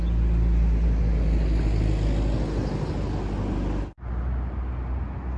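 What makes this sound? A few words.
road traffic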